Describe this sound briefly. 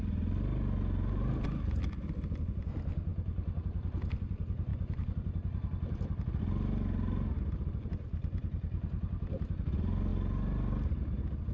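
Motorcycle engine running at low revs as the bike rides down a rough, rocky dirt trail, with frequent knocks and rattles as it jolts over stones.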